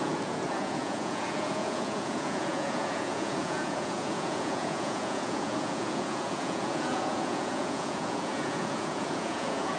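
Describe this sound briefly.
Steady rush of the Rain Room installation's artificial rain: water falling from a ceiling grid of nozzles and splashing onto the floor grating.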